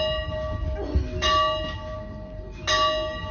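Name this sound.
church bell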